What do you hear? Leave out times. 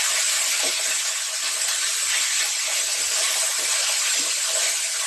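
Diced apple frying in ghee in a kadhai over a medium flame: a steady sizzle, with light scrapes and taps of a silicone spatula stirring the pieces.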